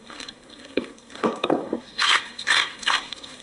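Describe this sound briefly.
Kitchen utensils on glass.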